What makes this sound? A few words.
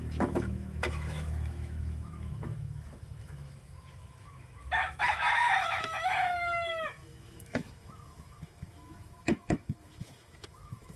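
rooster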